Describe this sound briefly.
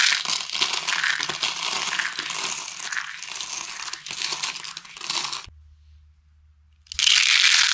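Thin, brittle slices of dry bar soap being squeezed and crushed by hand: dense crunching and crackling in three bursts separated by brief silences, each of the first two starting with a loud crack. The last burst is softer, as the soap crumbles and is rubbed between the fingers.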